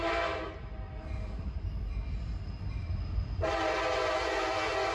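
Diesel freight locomotive's air horn: a short blast, then a longer blast of about two seconds some three seconds later, over the low rumble of the approaching train.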